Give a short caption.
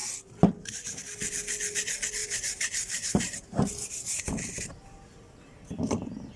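A flat wooden stick scraping caked dried soil and rust off the metal frame of a buried, corroded revolver, in rapid rhythmic strokes.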